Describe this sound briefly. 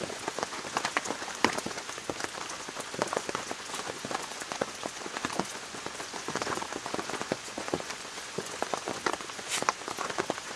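Heavy rain falling on a tent, with many separate drops striking close by. Late on, the rain turns brighter and more open, and a few sharp clicks of small hard objects being set down stand out.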